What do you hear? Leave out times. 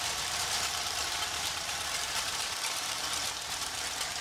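Nakajima Sakae 14-cylinder twin-row radial engine of a Mitsubishi A6M5 Zero fighter running steadily at low power while the aircraft taxis.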